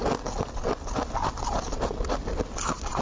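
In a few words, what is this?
chewing ice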